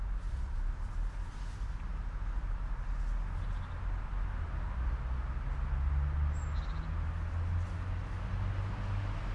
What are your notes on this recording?
6. julij 2013, oblačno jutro sobote, odtenki hladne modrine, kriči lastovic kričijo ... prihajajočo melanholijo, molk se je prepognil v molčanje, 8. julija 2013, na obali kamnitih zrn, valovi jih s penastimi vršički nežno prestavljajo, zrnca peska, trenutki, živeti, dno skodelice, prosojno, tik ob ustih, 5. julij 2013, klepet v daljavi, sonce pod vrhnjim lokom okna, muhice in svetleči prahci, šumenje drevesnih vej, kričijo vse naokrog, v krogih, ti stojiš pod drevesom, veter mu šelesti liste, tihota časa je neopazna, reading fragments of poems